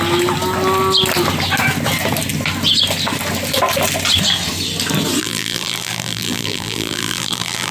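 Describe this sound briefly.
Chickens calling.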